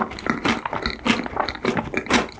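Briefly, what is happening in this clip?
Close-miked eating sounds: crisp crunching bites and chewing of a cookie-topped waffle snack, with mouthfuls of ice cream cake in between.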